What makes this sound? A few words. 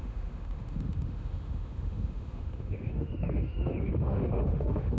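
wind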